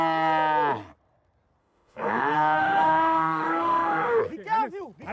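Cattle mooing: two long, loud moos with a short pause between, the first ending about half a second in and the second lasting a little over two seconds.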